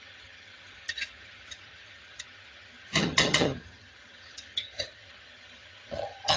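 Boondi batter drops frying in hot oil in a steel kadhai, with a steady sizzle. A metal slotted spoon knocks against the pan in a quick cluster about three seconds in, and clinks twice more near the end.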